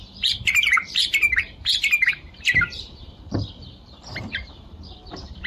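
White-eared bulbul singing: a quick run of loud, sharp chirping phrases with falling notes for about three seconds, then softer, scattered notes.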